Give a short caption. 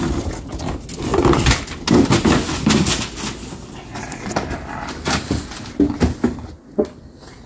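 English bulldog puppy wrestling a cardboard egg box on newspaper.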